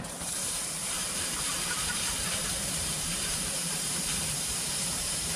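A short knock, then a steady, even hiss that sets in just under half a second in and holds.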